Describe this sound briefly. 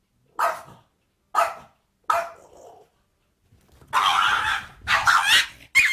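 A dog barking and yelping: a few short yips.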